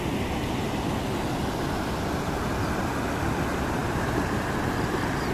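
Steady outdoor rushing noise, an even hiss over a rough low rumble, which stops abruptly near the end.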